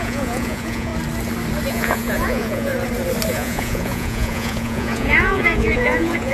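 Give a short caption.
Water running gently in a wooden gem-mining sluice trough under a steady low hum, with faint voices talking in the background now and then.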